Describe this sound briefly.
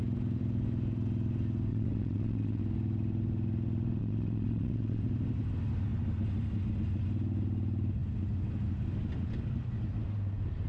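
Harley-Davidson Iron 883's air-cooled 883 cc V-twin engine running under way.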